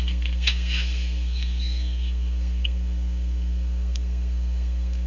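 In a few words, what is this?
computer keyboard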